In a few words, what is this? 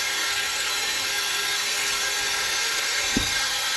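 drill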